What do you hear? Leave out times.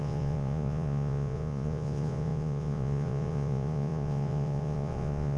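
Mod Lite dirt-track modified race car's engine heard from inside the cockpit at racing speed.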